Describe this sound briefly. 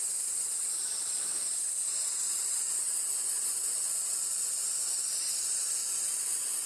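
Propane weed-burner torch hissing steadily as its flame is swept over wet epoxy. The hiss comes from air drawn in at the burner head.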